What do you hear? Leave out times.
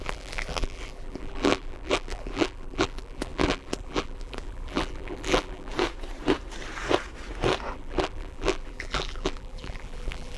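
Close-miked chewing of shaved blender ice with milk powder: a steady, dense run of crisp, crackling ice crunches.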